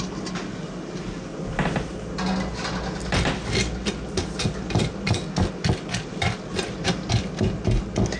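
Rubber spatula pressing and tapping buttered crushed pretzels down into a glass baking dish: a run of quick, irregular taps and crunches, several a second, getting busier after the first few seconds.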